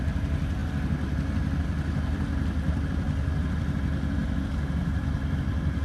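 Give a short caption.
Towing motorboat's engine running with a steady, unbroken low drone, heard from aboard the boat as it pulls kayaks on a tow rope.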